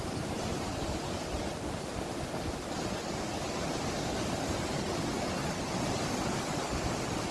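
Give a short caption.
Sea waves breaking and washing over rocks in a steady rush of surf.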